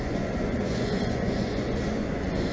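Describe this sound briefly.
Steady low rumble and hum inside a Chicago 'L' Orange Line railcar.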